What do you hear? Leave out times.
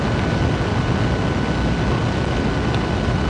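Steady low background rumble with a faint steady whine, and a few faint soft ticks as paper pieces are folded by hand.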